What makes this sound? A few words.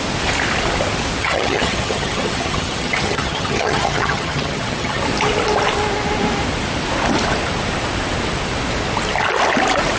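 water splashing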